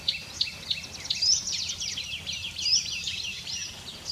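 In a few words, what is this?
birds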